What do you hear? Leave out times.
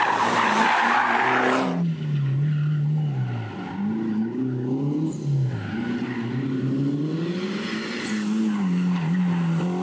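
Mitsubishi Lancer Evo V rally car's turbocharged four-cylinder engine being driven flat out through a tight course.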